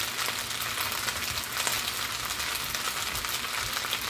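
Fried rice with peas, carrots, onion and soy sauce sizzling steadily in a hot pan, with a light crackle.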